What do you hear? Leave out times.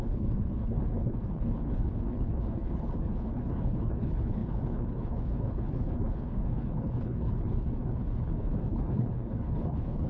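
Steady road noise of a car cruising on the highway: an even, low rumble of tyres and engine at a constant speed.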